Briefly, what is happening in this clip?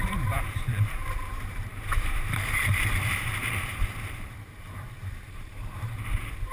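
Mountain bike ridden fast down a dirt and gravel trail, heard from a camera on the rider: a constant rush of air and tyre noise, with the bike rattling and giving sharp knocks over bumps.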